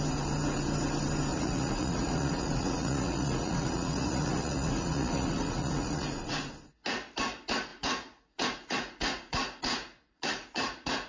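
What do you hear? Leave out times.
An oxy-fuel torch flame runs with a steady, loud hiss and a low hum while it heats the seam of a copper lamp shade.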